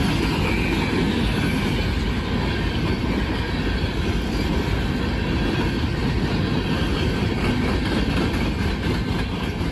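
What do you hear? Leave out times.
Union Pacific coal train's freight cars rolling steadily past: a continuous rumble and clatter of steel wheels on the rails.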